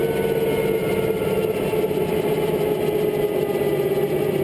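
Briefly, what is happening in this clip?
Mosquito XET ultralight helicopter's turbine engine running with a steady whine that slowly falls in pitch.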